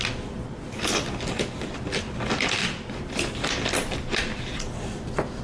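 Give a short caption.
Pattern blocks clacking against one another and onto the worksheet as they are picked up and set down.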